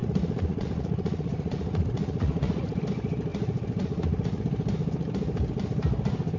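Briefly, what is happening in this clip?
A homemade wooden jet ski's 7.5 hp engine running steadily at part throttle, about 30%, driving its propeller.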